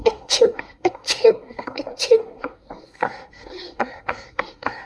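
A child's voice making short wordless vocal sounds: several brief sounds with a falling pitch in the first half, then a quicker run of short breathy bursts.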